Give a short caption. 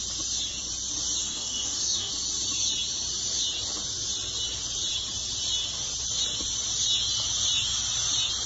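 Weeden No. 20 toy steam engine running under steam: a steady high hiss with a fast, regular chuffing pattern over a low rumble, growing slightly louder.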